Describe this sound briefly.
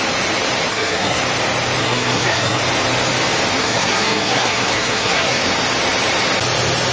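Steady rushing noise of jet engines and airflow heard from inside the Su-30 fighter, even throughout, with a faint low hum fading in and out beneath it.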